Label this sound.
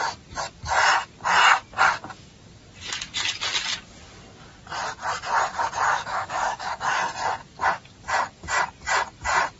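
paintbrush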